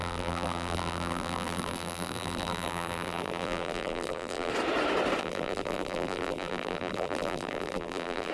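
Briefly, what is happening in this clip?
Class 31 diesel locomotive passing with its train.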